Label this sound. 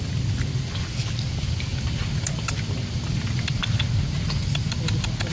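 ambience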